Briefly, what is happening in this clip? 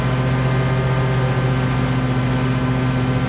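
Commercial mower engine running steadily at full throttle while cutting grass.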